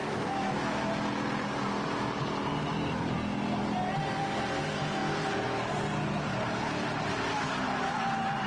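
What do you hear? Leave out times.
A car engine held at high, fairly steady revs during a long burnout, with the rear tyres spinning and squealing on the tarmac.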